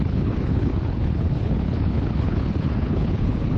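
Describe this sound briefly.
Steady wind rushing over the microphone of a motorcycle-mounted camera at riding speed, with the Yamaha Tracer 7's parallel-twin engine running underneath.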